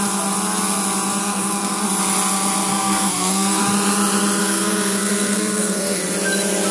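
DJI Mavic 2 Zoom quadcopter's propellers humming steadily as it hovers and descends toward its landing pad. The pitch shifts about halfway through and again near the end as the motors change speed.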